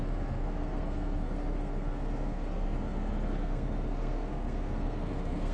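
Car engine running with a steady hum, heard from inside the car's cabin.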